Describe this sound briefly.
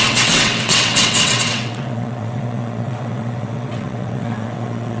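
A 135 lb barbell with bumper plates is dropped onto the gym floor.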